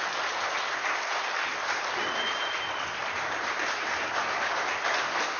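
Audience applauding: steady clapping from a hall full of people, with a brief high tone about two seconds in.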